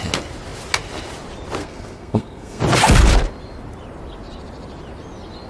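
A few faint knocks, then one short loud rush of noise about three seconds in, lasting about half a second.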